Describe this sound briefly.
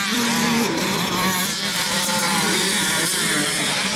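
Several motocross dirt bikes' engines racing, their pitch rising and falling over and over as the riders open and close the throttle.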